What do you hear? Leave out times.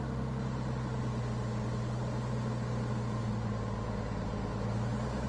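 Heavy truck engine running, its pitch sagging and picking back up several times as the revs change.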